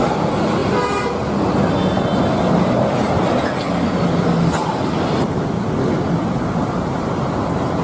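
Road traffic with large buses driving past close by, engines running, and a vehicle horn sounding briefly about half a second in.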